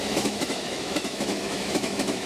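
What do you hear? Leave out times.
A railway level-crossing warning bell rings in a steady, repeating rhythm while an electric train runs through the crossing. The train's passing noise.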